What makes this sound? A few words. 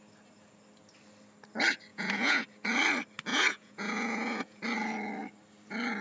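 puppy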